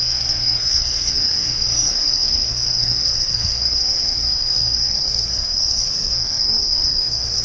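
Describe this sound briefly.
A chorus of bell crickets (suzumushi) chirping in a steady, unbroken high trill over a low background rumble.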